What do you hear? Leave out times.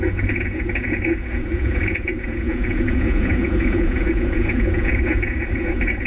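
Vehicle engine running steadily under way at a fairly constant pitch, heard from on board, over a low rumble from the rough track.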